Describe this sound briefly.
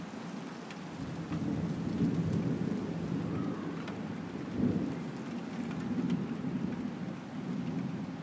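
Steady rain falling.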